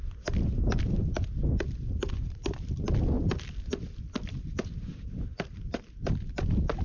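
Ice on a frozen pond struck over and over to break a hole through it, about two sharp knocks a second; the ice is about an inch thick. Low wind rumble on the microphone underneath.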